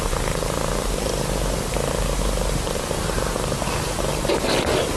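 Domestic cat purring steadily, with a few small clicks near the end.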